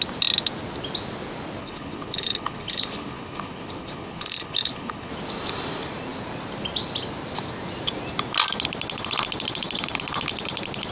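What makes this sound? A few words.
fishing reel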